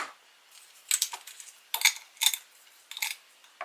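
Metal coffee capsules clinking against each other and the glass as they are dropped into a glass storage jar: a series of light, sharp clinks, about one every half second.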